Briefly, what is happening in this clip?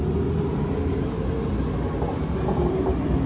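Siemens C651 metro train pulling out of an underground station.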